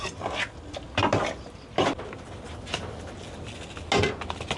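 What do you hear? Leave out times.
Metal ladle stirring thick leafy curry in an aluminium pot: a few separate scrapes and clinks against the pot.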